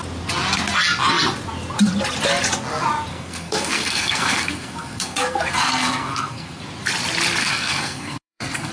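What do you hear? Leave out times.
Water splashing and sloshing in an aluminium basin as hands wash and rub whole fish, in irregular short bursts.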